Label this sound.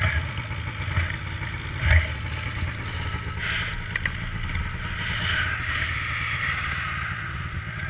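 snowmobile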